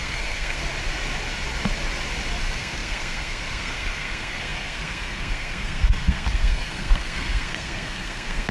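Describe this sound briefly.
River waterfall rushing and splashing around a camera held in the white water.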